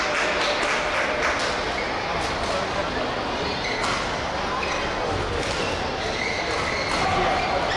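Busy indoor badminton hall ambience: voices and chatter, with many short sharp clicks of rackets striking shuttlecocks.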